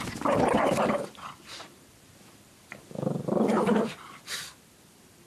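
Shih Tzu growling in play as she grabs and shakes a fleece blanket, in two growls about three seconds apart.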